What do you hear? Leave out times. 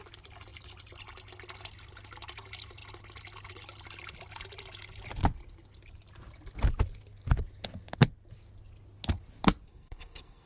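Water splashing and trickling into the insulated tank of a compost water-heating system as the circulation pump returns water through a hose, over a steady low hum.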